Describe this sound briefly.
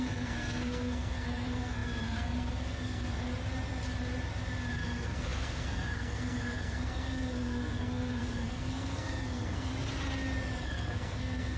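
Truck-mounted concrete boom pump running steadily.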